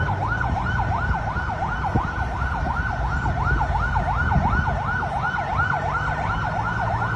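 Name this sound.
siren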